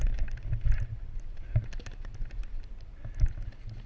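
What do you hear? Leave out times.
Mountain bike jolting down a rocky trail covered in dry leaves: a constant low rumble of shaking and wind on the microphone, with many sharp clicks and clatters as the tyres and bike hit the stones.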